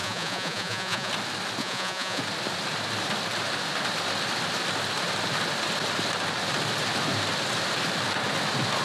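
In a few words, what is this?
rain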